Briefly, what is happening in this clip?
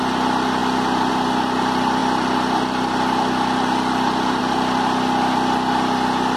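DeWalt DXGNR4000 4,000-watt gasoline portable generator pull-started on its recoil starter.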